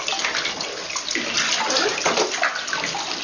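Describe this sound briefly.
Tap water running into a bunch of self-sealing water balloons as they fill, with water splashing and dripping into a tub of water below. A hand splashes in the tub water, giving many short splashes.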